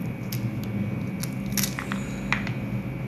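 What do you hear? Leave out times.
Pomegranate being broken apart by hand, its peel and pith tearing and the arils dropping onto a plate in scattered small clicks and crackles.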